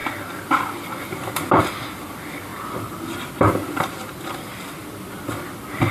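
Hands handling a shrink-wrapped cardboard phone box, with light plastic-film rustling and two sharp knocks, the first under one and a half seconds in and the second about two seconds later. A few fainter ticks fall around them.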